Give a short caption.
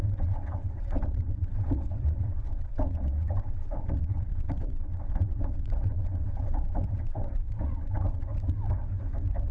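Outrigger canoe being paddled hard at race pace: a heavy steady low rumble of water and wind on the hull-mounted camera, with the repeated short splashes of the paddle strokes over it.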